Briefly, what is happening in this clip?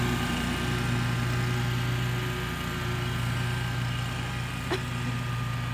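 Scag Tiger Cat II zero-turn riding mower running at steady mowing speed.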